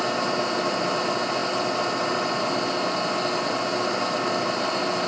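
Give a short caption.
Milling machine spindle running steadily while a twist drill bores slowly into a metal rod, a steady whine made of several held tones. The spindle is turning slow for the size of the bit.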